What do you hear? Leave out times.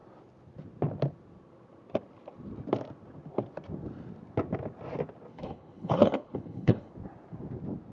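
Plastic cassette toilet tank knocking and scraping as it is pushed back into its compartment in the side of a motorhome, with a string of clunks and clicks.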